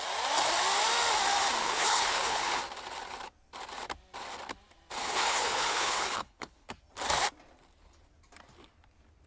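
Litheli 40-volt cordless electric chainsaw running in bursts while cutting into a log: a long run of about three seconds with the motor's pitch wavering under load, then a shorter run and a brief blip.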